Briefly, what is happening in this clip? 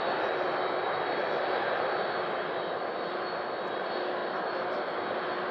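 Four jet engines of a Boeing 747 freighter at taxi power as it rolls past.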